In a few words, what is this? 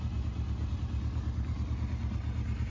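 motorcycle engine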